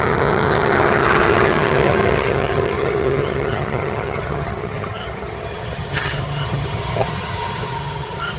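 A passing vehicle: a broad rushing noise swells to a peak about one and a half seconds in, then slowly fades. Three short high chirps come near the end.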